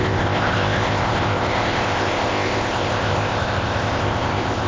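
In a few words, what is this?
paramotor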